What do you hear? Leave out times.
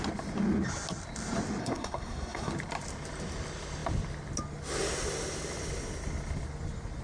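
Kayak moving on a lake: water lapping and paddling noise.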